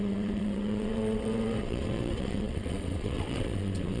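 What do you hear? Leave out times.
BMW 320/6's straight-six engine pulling hard, heard from inside the cabin.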